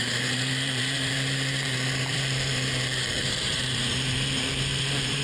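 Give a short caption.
Zip line trolley pulleys running along the steel cable.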